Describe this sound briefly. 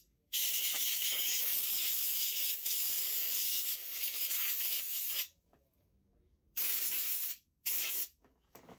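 Compressed-air blow gun hissing in four blasts, blowing steel-wool residue off a pistol slide.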